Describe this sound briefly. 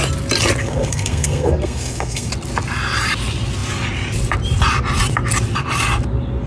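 A fork mashing and stirring potatoes in a stainless steel pot.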